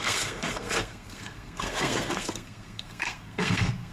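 Cardboard product box being opened and handled, with several short bursts of rustling and scraping as its lid is lifted and the sensor is taken out.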